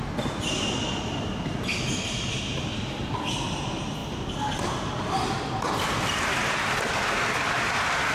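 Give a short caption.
Tennis on an indoor hard court.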